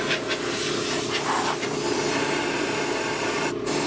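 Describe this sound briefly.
Handheld air-fed spot sand blaster spraying abrasive onto a steel truck frame.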